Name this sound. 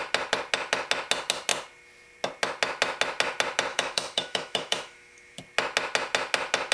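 hammer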